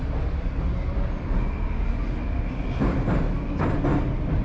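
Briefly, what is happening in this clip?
Moscow metro train heard from inside the car as it pulls away and picks up speed.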